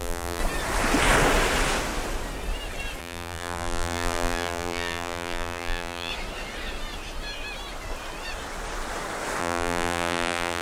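Ocean surf, with one wave breaking about half a second in and another near the end over a steady low rumble. In between, a flock of seagulls calls over and over with many short, high cries.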